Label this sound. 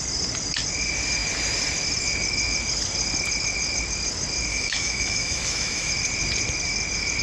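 cricket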